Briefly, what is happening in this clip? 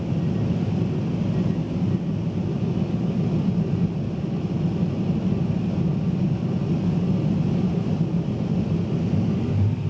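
Steady rush of airflow past a glider's canopy in flight, heard inside the cockpit.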